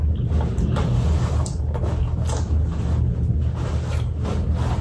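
Paper towel rustling and crinkling in the hands as they are wiped, in soft irregular strokes over a steady low hum.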